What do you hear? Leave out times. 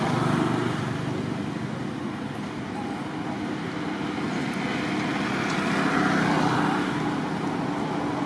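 Motor vehicle engines running steadily, swelling louder and fading several times as vehicles pass.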